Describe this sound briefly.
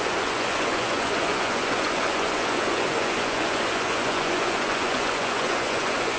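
Shallow rocky river running over stones, a steady, even rush of water.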